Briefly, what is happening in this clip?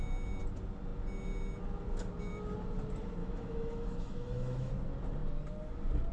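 Škoda 27Tr trolleybus under way, with a steady low running rumble and a constant electrical hum.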